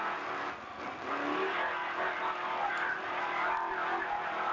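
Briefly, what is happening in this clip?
Engine of a Racer Engineering-built off-road race truck running hard, heard from inside the cab.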